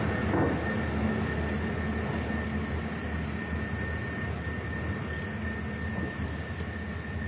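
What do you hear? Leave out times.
Train at a station.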